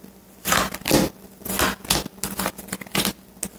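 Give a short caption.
A deck of tarot cards being shuffled by hand.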